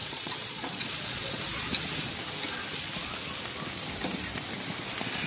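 Striped bass cooking in a wire basket on a hot gas grill, sizzling with a steady hiss and a couple of faint ticks.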